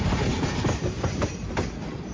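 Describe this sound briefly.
WDG3A ALCO diesel locomotive's 16-cylinder ALCO 251 engine chugging under power, heard from the train riding behind it. Wheels clatter over rail joints throughout, with the sound swelling louder a few times.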